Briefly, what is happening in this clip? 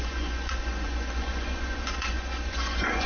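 Parafilm masking film being picked and peeled off a clear plastic model canopy: soft scratching and scraping with scattered sharp little clicks, over a steady low hum.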